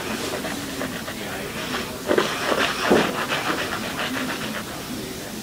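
A person breathing hard and fast through the nose, mouth sealed shut around a mouthful of Listerine mouthwash, in short quick breaths with a few louder puffs, strained against the burning sting of the mouthwash.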